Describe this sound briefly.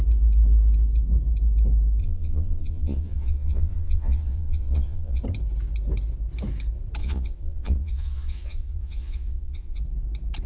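Norfolk Southern coal train passing, heard from inside a car.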